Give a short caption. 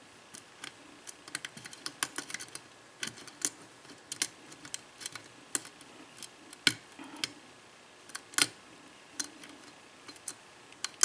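Steel lock pick clicking and scraping against the pin stack of a Russwin KIK six-pin lock cylinder under tension-wrench pressure during single-pin picking: many small, irregular metallic clicks as pins are lifted and set.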